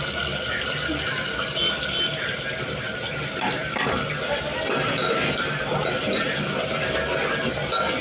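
A spoon stirring browned mutton in an open aluminium pressure cooker, scraping and knocking on the metal with a few sharp clinks and a quick cluster of them near the end, over a faint steady sizzle.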